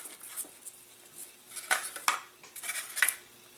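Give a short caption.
Thin wooden model-aircraft kit parts being handled and fitted together on a worktable.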